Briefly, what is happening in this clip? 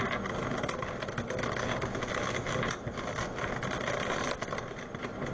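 Plastic pieces of an older-model Rubik's Cube clicking and rattling as the cube is pried apart by hand and the loose pieces are set down on a table.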